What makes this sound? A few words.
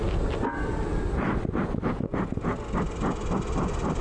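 bee smoker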